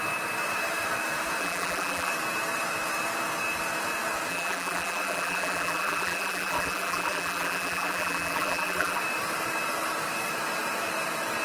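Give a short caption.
Black+Decker heat gun running steadily, its fan blowing with a constant high whine over the airflow noise.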